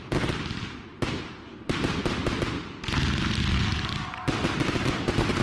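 Aerial fireworks bursting in quick succession, about six bangs in six seconds, each followed by a spray of crackling that fades away.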